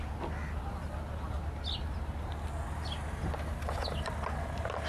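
A few light plastic clicks about three and a half to five seconds in as a GoPro camera is handled and fitted to its mount, with short high bird chirps about once a second over a low steady background rumble.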